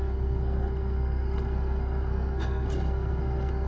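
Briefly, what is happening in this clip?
The drive of a homemade engine rotator running steadily as it slowly turns a heavy diesel engine on its mounting plate: an even mechanical hum with a low drone and a steady mid tone.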